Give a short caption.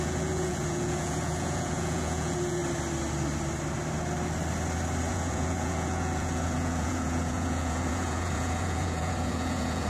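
Caterpillar E120B excavator's diesel engine running steadily under load as the machine digs earth and rock and swings its bucket to the truck.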